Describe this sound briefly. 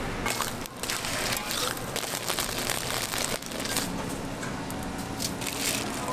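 Toast being made at a street-food stall: irregular crunching knocks and scrapes.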